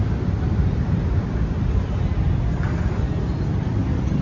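Steady low rumble of city street noise, with traffic in it.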